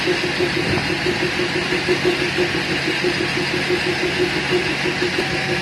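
Diesel engine of a DEMU train idling in the driver's cab, a steady hum with an even pulse of about five beats a second.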